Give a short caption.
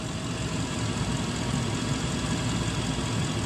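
Chevrolet Tahoe engine idling steadily with the AC on high while refrigerant is charged into the low side; the AC compressor is just starting to kick on as system pressure builds.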